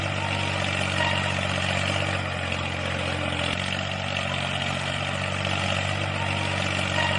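A diesel tractor engine running steadily at idle, a low even sound that cuts in and out abruptly.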